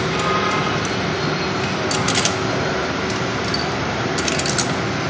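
A few light metallic clinks and taps of tools and engine parts being handled, scattered over a steady background hiss with a faint hum.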